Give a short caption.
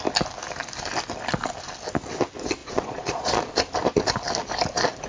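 Close-miked crunching and chewing of a crispy fried chicken cutlet: dense, irregular crackling bites and chews, the thick fried breading breaking in the mouth.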